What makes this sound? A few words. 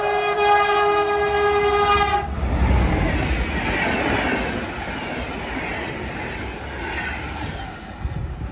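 train horn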